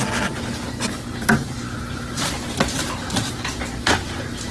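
Cassette audiobook cases being handled in a cardboard box: faint rustling with a few short knocks, the sharpest about one and a half seconds in and another near the end.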